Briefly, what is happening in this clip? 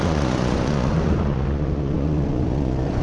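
Powered parachute's engine and propeller running steadily in flight, heard from the seat with wind noise.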